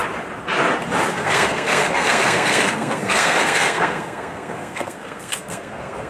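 Storm wind of a typhoon rushing in gusts, a hiss that swells and fades roughly once a second, with a few short clicks in the second half.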